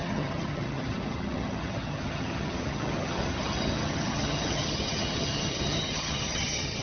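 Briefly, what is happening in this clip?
Freight cars, mostly autoracks, rolling past on a curve: a steady, loud rumble of steel wheels on rail.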